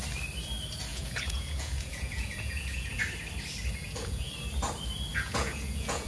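Short high chirps and peeps, some rising or falling, come every second or two over a steady low rumble, with a few sharp clicks and taps.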